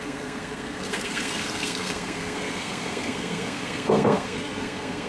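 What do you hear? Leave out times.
Mutton stock (yakhni) being poured into a large aluminium cooking pot of meat gravy, with liquid splashing and a few sharp knocks of cookware.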